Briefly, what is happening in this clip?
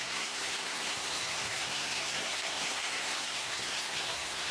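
Steady rushing and splashing of water from a small waterfall spilling down a rock face.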